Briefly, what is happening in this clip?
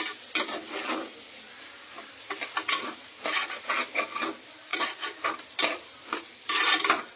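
A spoon stirring ground tomato and fried onions in a metal pot, scraping and knocking against the pot in quick, irregular strokes, over a light sizzle of the masala frying.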